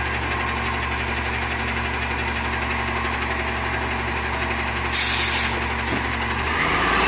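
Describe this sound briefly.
Front-loader garbage truck lifting a dumpster on its hydraulic arms: the engine runs steadily to drive the hydraulics.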